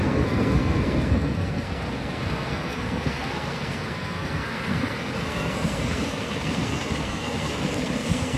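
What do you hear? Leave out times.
Scania R420 truck's inline-six diesel engine running as the truck drives slowly past at close range, with wind buffeting the microphone.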